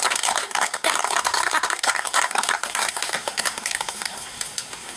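Scattered hand-clapping from a small crowd, thinning out and fading over the last couple of seconds.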